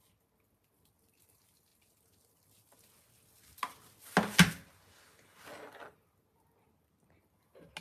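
A brief splash of running water about halfway through, with a fainter second splash soon after. Near the end come knocks and rubbing as the phone is picked up and moved.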